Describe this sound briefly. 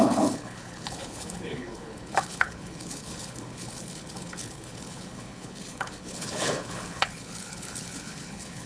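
Food sizzling as it cooks, a steady hiss, with scattered clicks and knocks of kitchen utensils.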